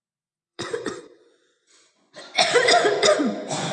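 A person coughing: one cough about a second in, then a longer run of several loud coughs over the last second and a half.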